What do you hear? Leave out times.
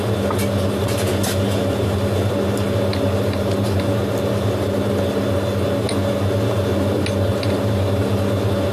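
A steady electrical hum with several fixed pitches, with scattered small clicks and taps from eating fried chicken and handling the bowls.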